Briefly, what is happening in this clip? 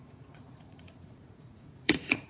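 Coffee poured from a French press into a ceramic mug.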